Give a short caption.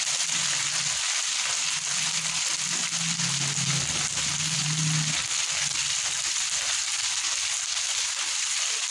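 Battered chicken pieces deep-frying in a pan of hot oil: a steady sizzle as the oil bubbles hard around them.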